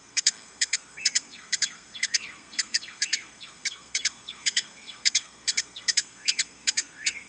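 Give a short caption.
Hummingbird twittering.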